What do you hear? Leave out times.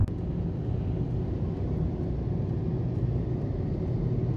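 Steady low road and wind rumble inside a car driving at highway speed.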